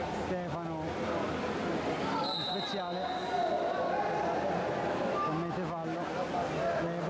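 Voices shouting and calling around a water polo pool, with a short high whistle blast about two seconds in.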